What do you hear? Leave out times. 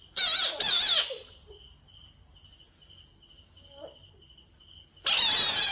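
Frogs screaming in defence as a hand reaches toward them.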